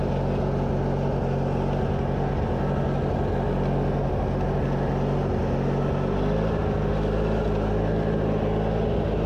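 Craftsman riding lawn tractor's engine running steadily while the tractor is driven; the engine note shifts slightly about six seconds in.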